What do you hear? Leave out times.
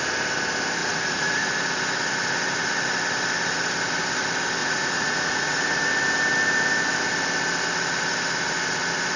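Tuned Land Rover Defender Td5 five-cylinder turbodiesel running under way, with a steady high turbo whistle over the engine note.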